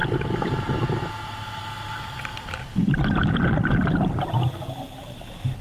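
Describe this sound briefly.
A scuba diver breathing through a regulator underwater.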